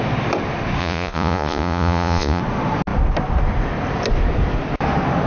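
Steady outdoor background noise with a few sharp clicks and a couple of low thuds as hands handle a vehicle's hood edge.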